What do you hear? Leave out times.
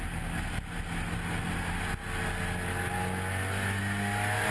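A 1300 cc stock car's engine racing, heard from inside the cockpit. Its pitch climbs slowly.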